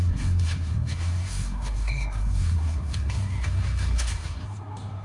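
Wooden rolling pin rolling out puff pastry on a countertop: a low rumble with scattered light taps, fading out about four and a half seconds in.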